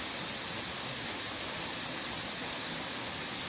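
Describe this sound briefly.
Fountain water jets spraying and splashing down into the pool: a steady, dense hiss of falling water.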